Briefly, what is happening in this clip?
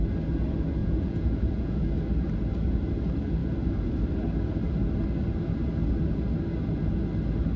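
Steady cabin noise of a Ryanair Boeing 737 taxiing after landing: a low engine rumble with faint whining tones over it, heard from inside the cabin.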